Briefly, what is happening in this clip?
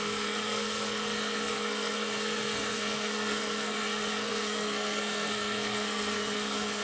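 A kitchen appliance's electric motor switches on suddenly and runs loud and steady with a constant hum.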